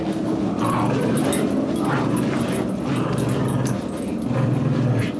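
A miniature pinscher and a heeler-mix puppy playing tug-of-war over a rope toy, growling in repeated spells of about a second each.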